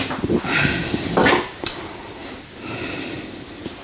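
Light clicks and knocks of small metal parts being handled on a metal-topped workbench, with one sharper knock about one and a half seconds in, as a steel balance weight with a brass sleeve is stood on the scale's platter.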